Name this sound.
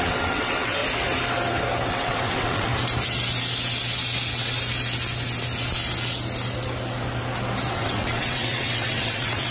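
welding arc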